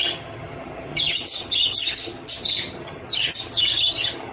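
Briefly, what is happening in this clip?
A group of budgerigars chirping and chattering in short, busy calls, with stretches of fast rattling trills. A steady low hum runs underneath.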